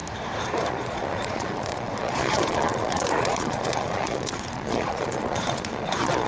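Coal nunchucks, wire cages of burning lump charcoal on chains, being swung through the air: a rushing whoosh that swells and fades with the swings, peppered with many small sharp crackles and clicks.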